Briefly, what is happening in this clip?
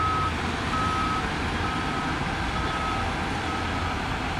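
Reversing alarm on heavy earthmoving machinery beeping in a steady repeating pattern over the low rumble of diesel engines.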